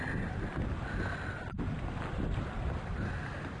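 Wind buffeting the microphone with water sloshing against the hull of a small boat on choppy sea, and one sharp click about one and three-quarter seconds in.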